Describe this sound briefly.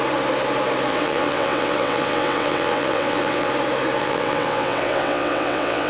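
Steady drone of a Diamond DA20 Eclipse's four-cylinder Continental piston engine and propeller in cruise flight, heard inside the cockpit with air noise over the canopy.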